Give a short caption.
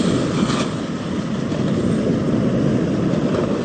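Wind blowing across the microphone, a steady low noise that swells and eases slightly.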